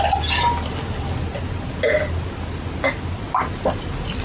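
Wine being poured into a glass, the pour ending within the first half-second, followed by a few faint, short sounds of drinking from the glass.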